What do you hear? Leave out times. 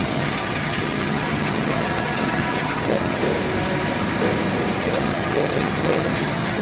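Water running down a stone water-wall fountain and splashing into its basin: a steady, rain-like splashing hiss.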